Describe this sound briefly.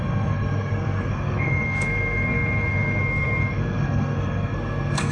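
Steady hum of a running HF linear amplifier and station gear while it is transmitting.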